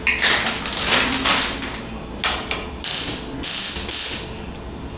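Thin plastic packaging being torn open and crumpled by hand, giving a run of irregular crackling rustles.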